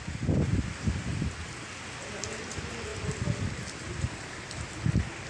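Rain falling steadily, with gusts of wind buffeting the microphone in low rumbling surges every second or so.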